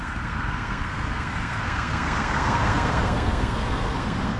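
Steady road traffic noise, with a vehicle passing that swells up and fades away around the middle.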